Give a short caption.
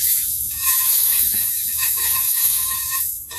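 Butter sizzling as it melts in a hot skillet on a gas burner, a steady hiss, while a knife scrapes and squeaks as it spreads the butter across the pan.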